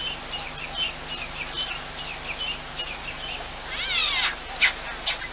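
Wild birds calling in the bush: a steady run of short, high chirps, with a quick burst of sweeping whistled notes about four seconds in.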